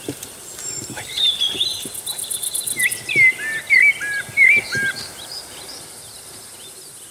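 Birds calling: a series of short chirps that bend up and down in pitch, loudest between about one and a half and five and a half seconds in, over faint outdoor background noise.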